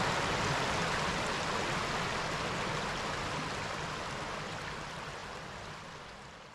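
Waterfall and stream cascades rushing steadily. The sound fades out gradually over the last few seconds.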